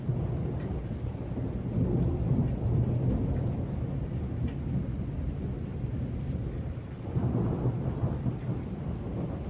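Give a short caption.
A thunderstorm: thunder rumbling again and again over steady rain.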